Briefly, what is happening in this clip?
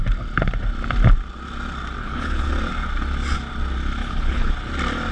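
Dirt bike engine running hard under load, heard from on the bike as it is ridden over a rough dirt trail, the throttle rising and easing off briefly a few times. Sharp knocks from the bike hitting bumps come through here and there.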